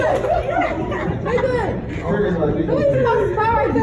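Indistinct chatter: several people talking at once at a distance in a large hall.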